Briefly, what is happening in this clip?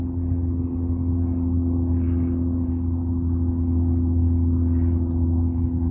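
Steady engine drone.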